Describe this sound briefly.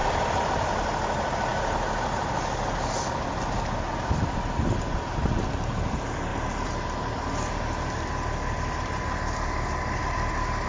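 Heavy diesel truck engine idling steadily, with a constant thin whine over it.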